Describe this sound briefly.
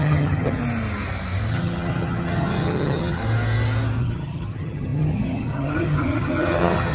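BMW cars driving past one after another, engines revving up with a rising note several times over a steady engine drone.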